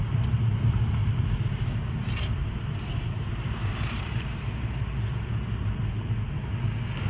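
Steady low engine and road rumble inside the cabin of a moving 8th-generation Honda Civic; the turbo whistler on the intake makes no audible whistle.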